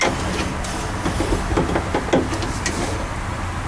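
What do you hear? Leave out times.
Adjustable wrench working the compression nuts off a brass T-fitting: a few sharp metal clicks and ticks.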